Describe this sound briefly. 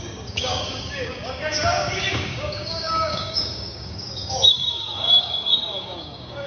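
Basketball game on a hardwood gym floor: the ball bouncing and dribbling, sneakers squeaking, and players and spectators calling out.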